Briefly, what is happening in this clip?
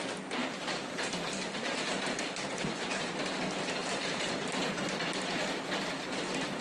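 Rain falling on a sunroom's glass roof panels, heard from inside the room: a steady hiss thick with sharp individual drop impacts.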